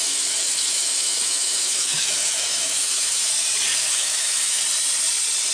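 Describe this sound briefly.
Delta single-handle kitchen faucet, freshly rebuilt, running at full flow into a stainless steel sink.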